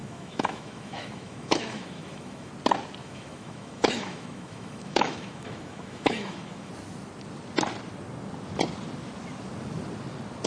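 Tennis racquets striking the ball back and forth in a baseline rally, about ten sharp hits roughly a second apart.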